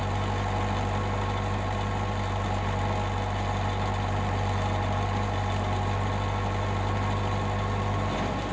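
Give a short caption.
Diesel backhoe engine running steadily under way, heard up close from its hood.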